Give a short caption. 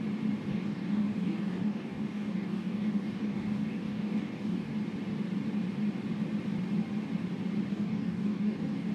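Cabin noise inside a Boeing 777-300ER taxiing with its GE90 engines at idle. It is a steady low hum with a faint, steady high whine above it.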